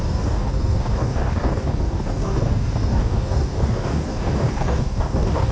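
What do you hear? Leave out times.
Wind buffeting the microphone on a speeding motorboat, over the steady rush of its churning wake and the drone of its engine, with a faint steady whine.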